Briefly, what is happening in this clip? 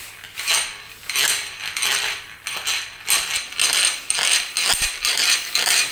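Hand-cranked Goodell-Pratt No. 245 two-speed breast drill spinning.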